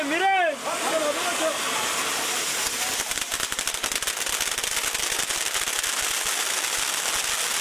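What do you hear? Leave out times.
Cone-shaped ground fountain fireworks hissing steadily as they spray sparks.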